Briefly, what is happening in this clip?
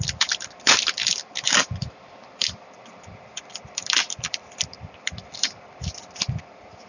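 Football trading-card pack torn open by hand: the wrapper crinkling and tearing in uneven clusters of sharp crackles and clicks, with the cards being handled and flicked against each other.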